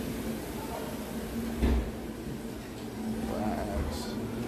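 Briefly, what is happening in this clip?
Restaurant dining-room din: indistinct background voices over a steady low hum.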